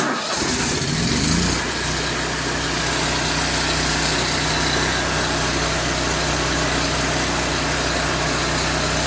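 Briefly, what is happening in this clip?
Miller Bobcat 225 welder-generator's engine starting: a few light clicks.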